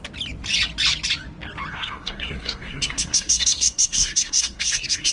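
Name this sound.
budgerigar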